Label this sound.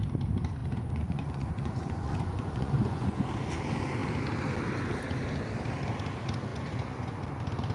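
vehicle engine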